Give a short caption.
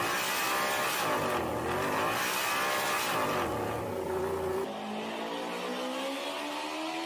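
Yamaha YZR-M1 inline-four MotoGP engine running on a paddock stand.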